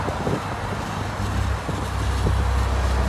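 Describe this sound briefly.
A steady low mechanical hum, like an engine or machine running.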